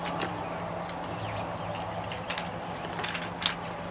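Scattered light metallic clicks from an Umarex Colt Peacemaker CO2 pellet revolver as its cylinder is handled, the loudest about three and a half seconds in, over a faint steady hum.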